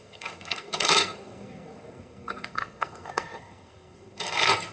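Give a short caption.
Small plastic toy kitchen pieces (pots, lids, plates) being picked up and set down on a tabletop: a string of light plastic clicks and taps.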